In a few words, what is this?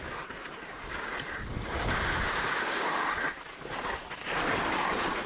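skis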